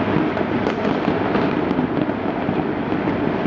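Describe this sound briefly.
Many firecrackers and fireworks going off all over the city at once: a dense crackle of pops and bangs without a break.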